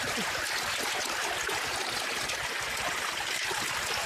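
Water trickling and running in a shallow muddy drain pool, with small splashes and drips as hands and a woven basket move through it.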